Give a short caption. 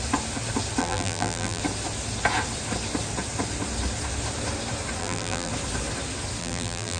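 Fish frying in hot oil with a steady sizzle, while a cleaver taps lightly on a wooden cutting board mincing garlic.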